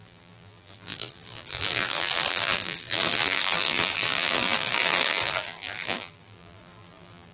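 Clear plastic packet of fly-tying material crinkling as it is handled. The rustling starts about a second in, grows louder about three seconds in, and stops about six seconds in.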